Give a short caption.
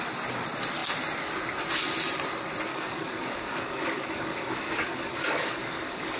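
Steady rush of water running from a tap, with four light sharp clicks spread through.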